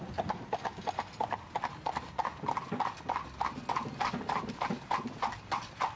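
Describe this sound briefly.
Hooves clip-clopping in a fast, even rhythm, as a horse trots on a hard surface, laid over pictures of tractors.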